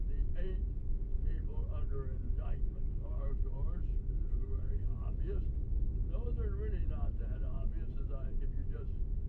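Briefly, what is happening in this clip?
Indistinct talking over the steady low rumble of a moving vehicle.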